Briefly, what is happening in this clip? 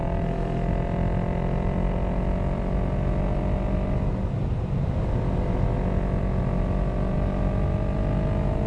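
2020 Yamaha MT-03's 321 cc parallel-twin engine running under way.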